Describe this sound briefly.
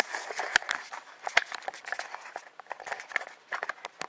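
Handling noise from a hand-held camera being moved about and positioned: rustling with many irregular sharp clicks and knocks.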